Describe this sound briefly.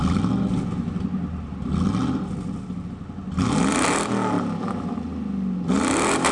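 Ford F-150 Lightning replica pickup's engine being revved repeatedly, its pitch climbing and dropping back several times in quick succession.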